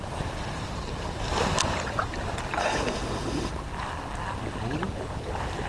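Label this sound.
fishing reel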